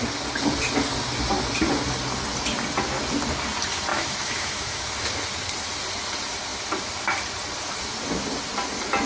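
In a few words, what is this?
frying oil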